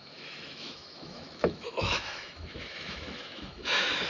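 Handling noises as a freshly landed bass is held and unhooked on a boat deck: a single sharp knock about one and a half seconds in, then a couple of short scuffing bursts.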